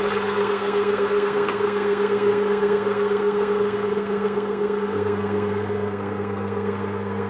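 Electric conical-burr espresso grinder running steadily, grinding out the last beans left in the burrs. A little past halfway its hum shifts lower and the sound slowly grows quieter, the change that tells the burrs are running empty.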